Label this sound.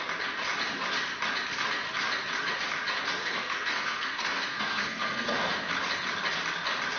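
clicking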